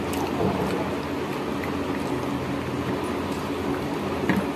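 Fingers mixing rice with sinki soup on a steel plate: faint wet squishing with a few light clicks, over a steady low hum.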